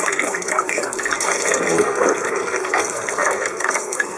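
Tap water running and splashing into a stainless-steel bowl in a sink as raw yellowtail pieces are rinsed and rubbed by hand to wash off scales.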